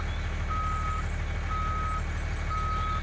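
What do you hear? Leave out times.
Simulated diesel truck engine sound running steadily.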